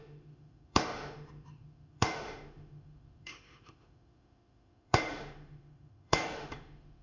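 Hammer blows on a steel steering-stem installer tube, driving a tight-fitting tapered roller steering-head bearing down onto a motorcycle's lower triple-clamp stem. Six sharp metallic strikes about a second apart, each ringing briefly, the third lighter than the rest.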